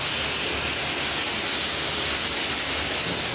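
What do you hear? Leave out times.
Pressure washer wand spraying a high-pressure jet of water onto wet concrete and the underside of a car: a steady, loud hiss with water spattering off the surface.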